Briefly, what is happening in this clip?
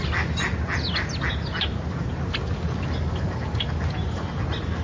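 Songbirds calling at a seed feeder: harsh, buzzy call notes in a few short bouts.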